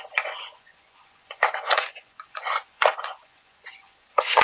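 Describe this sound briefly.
Small metal parts of a clamp-on bench vise clicking and scraping as they are handled and fitted, in short irregular bursts with pauses between.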